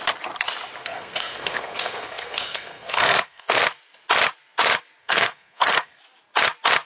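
Airsoft gun fire: scattered sharp pops and clicks, then from about two and a half seconds in about ten short bursts of automatic fire, roughly two a second.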